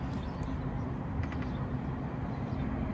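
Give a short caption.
Steady low outdoor rumble.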